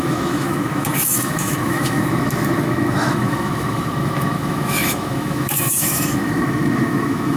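Metal clinks and scrapes as racks of ribs are lifted off the pellet grill's metal grate onto a wooden board, with a few sharp clinks about a second in and again around three, five and six seconds in. A steady low rumble runs underneath.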